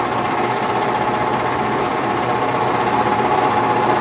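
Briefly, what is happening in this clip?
Film projector running: a steady mechanical clatter with a whir, typical of an old home movie played back through the projector.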